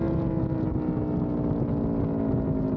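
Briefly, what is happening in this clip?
2019 Aprilia RSV4 1100 Factory's V4 engine through a Racefit exhaust, ridden on the road.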